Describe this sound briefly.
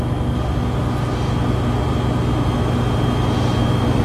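Steady low room hum with a faint, steady high tone.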